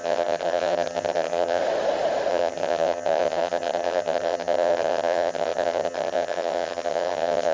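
Steady rushing noise with radio hiss, as picked up on an FPV model plane and carried over its video downlink's audio channel.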